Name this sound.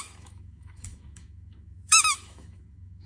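squeaky toy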